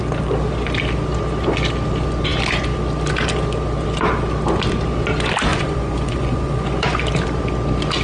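Wooden spoon stirring biscuit-dough dumplings in broth in an Instant Pot's stainless steel inner pot: irregular wet squishes and knocks of the spoon against the pot, the loudest about five and a half seconds in.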